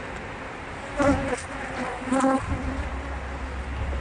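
Honeybees buzzing close to the microphone: two loud, short fly-bys about a second apart, each a steady-pitched hum, with a fainter low rumble near the end.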